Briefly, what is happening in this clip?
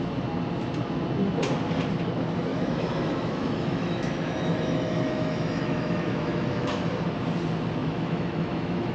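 Tram running along its rails.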